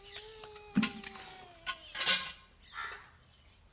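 Plastic bucket with a wire handle handled on a brick-paved ground: a low thud about a second in, then a louder scraping rattle just after two seconds. Under both runs a steady held tone that stops about two seconds in.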